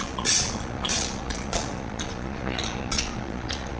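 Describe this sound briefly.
Eating sounds: a metal spoon clinking and scraping against a metal tray in scattered short clicks, with chewing in between, over a steady low hum.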